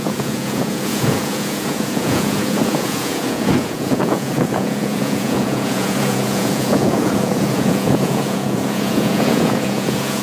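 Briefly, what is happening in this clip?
Speedboat engine running at speed, a steady drone, with wind buffeting the microphone and water rushing past the hull, broken by frequent sudden knocks and gusts.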